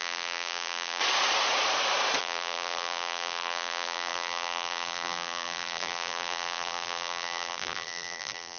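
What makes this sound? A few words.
semi truck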